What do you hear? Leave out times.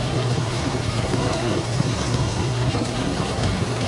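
Small outboard motor running steadily on an aluminium jon boat, a low even drone.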